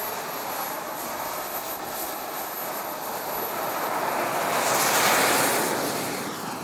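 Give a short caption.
Radio-controlled model aircraft flying two close passes.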